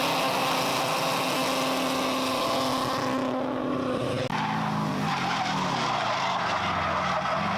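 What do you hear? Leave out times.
Drift cars on track: engines revving hard, pitch rising and falling over and over as the throttle is worked, with tyres squealing through the slides.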